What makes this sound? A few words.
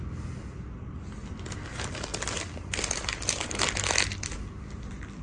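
snack wrapper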